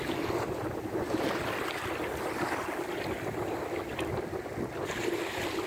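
Strong wind buffeting the microphone, with surf washing onto the beach underneath.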